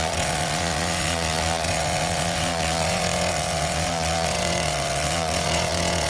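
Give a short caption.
STIHL 070 two-stroke chainsaw running hard, sawing lengthwise along a coconut palm trunk.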